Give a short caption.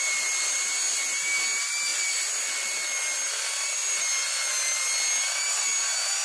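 Evolution Fury Twin 125mm TCT circular saw cutting polycarbonate sheet.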